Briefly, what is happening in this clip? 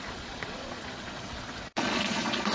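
Chicken curry and potatoes sizzling and frying in a black iron wok, with a few knocks of the metal stirring ladle.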